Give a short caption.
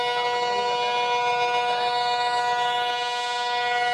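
Indian Railways locomotive horn sounding a series of blasts.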